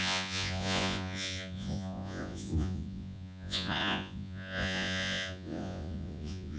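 A woman blowing her nose into a tissue, then sharp sniffs and breathing through a running nose brought on by very hot chillies. There is one noisy burst at the start and another sniff about three and a half seconds in.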